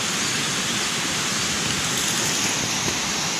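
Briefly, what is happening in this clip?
Steady, even rushing noise of the forest surroundings, with a few faint clicks.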